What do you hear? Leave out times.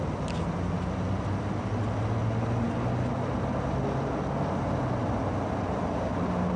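Outdoor street noise.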